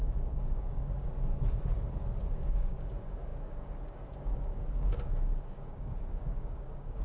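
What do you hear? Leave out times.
Mitsubishi L200's 2.5-litre DI-D four-cylinder turbo-diesel engine running under way, heard from inside the cab as a steady low rumble with tyre and road noise.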